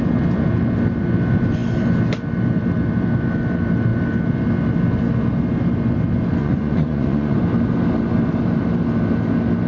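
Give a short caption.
Jet airliner's engines at takeoff power, heard inside the cabin during the takeoff and climb-out.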